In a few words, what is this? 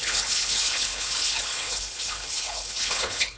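water tap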